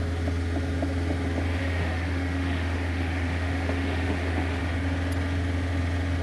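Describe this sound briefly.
Mini excavator diesel engine running steadily: a deep, even drone with a fainter steady hum above it.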